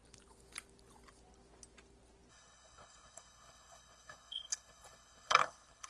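Close-miked chewing of crispy fried milkfish (bangus), with soft wet mouth clicks, then two sharp crunches near the end, the second the loudest.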